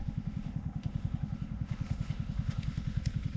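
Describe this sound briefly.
A small engine running steadily with a fast, even pulse.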